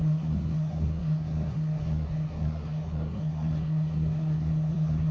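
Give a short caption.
Boat engine running steadily, a deep low throb that pulses evenly, with a hiss of water and wind over it.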